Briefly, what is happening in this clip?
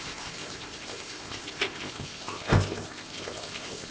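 Tap water running steadily into a sink.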